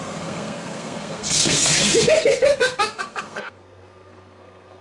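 A steady background hiss, then a person laughing hard in quick repeated bursts for about two seconds; it cuts off suddenly to faint room tone.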